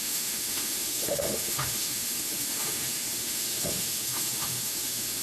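Onions and carrots frying in a pan, a steady soft sizzle, with a few light knocks of mushroom pieces handled on a plastic cutting board.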